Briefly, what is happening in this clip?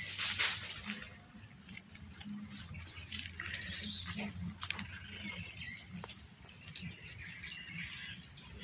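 Steady, shrill insect chorus, one unbroken high-pitched drone, with a few faint brief sounds coming and going beneath it.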